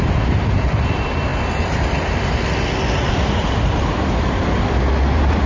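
Steady highway traffic noise: a continuous low rumble with an even hiss.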